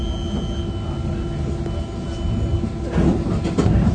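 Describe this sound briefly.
Interior of a Konstal 105NWr tram: a steady low rumble with an electrical hum.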